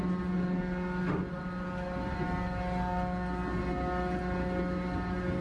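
Steady machinery hum inside an aircraft carrier: a constant low drone with a ladder of steady tones over a continuous rush. There is a brief knock about a second in.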